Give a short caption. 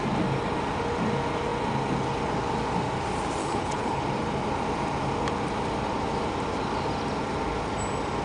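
Steady hum of road traffic with a motor vehicle engine running, even and unbroken.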